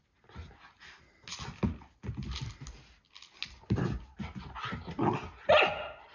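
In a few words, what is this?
dog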